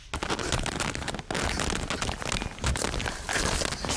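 Footsteps crunching through dry twigs and forest-floor litter: a dense, irregular run of cracks and snaps that starts suddenly a moment in.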